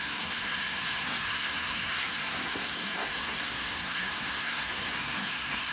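Pool pump's electric motor running steadily, a constant hum with the hiss of water flow. Its suction-side valve is partly closed, so the pump works harder to pull suction.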